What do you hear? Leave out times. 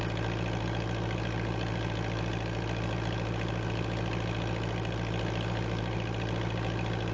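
1958 Massey Ferguson 35 tractor's Standard four-cylinder engine running at a steady, even speed as the tractor works the field.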